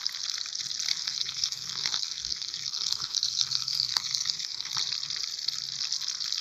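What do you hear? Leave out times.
Pieces of traíra fish deep-frying in hot oil in a pan over a wood fire: steady sizzling with many crackling pops. The oil is still crackling, a sign the fish is not yet done.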